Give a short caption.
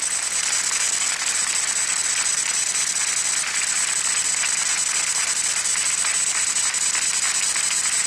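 Audience applauding steadily, a dense even clapping that holds throughout.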